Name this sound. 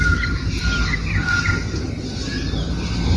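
bird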